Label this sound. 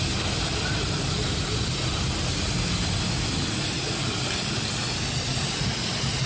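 spray can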